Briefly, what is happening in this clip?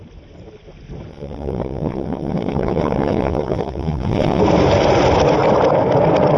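Water pouring and splashing into a plastic tub in several surges.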